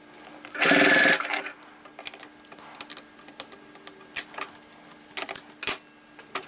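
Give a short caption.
Sewing machine stitching in about ten short bursts, stopping and starting.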